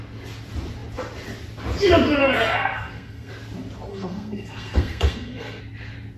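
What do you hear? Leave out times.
Judo throw practice on tatami.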